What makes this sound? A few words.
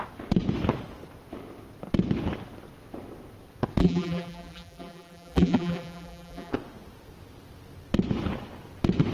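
firework cake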